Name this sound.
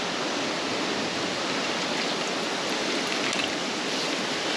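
bird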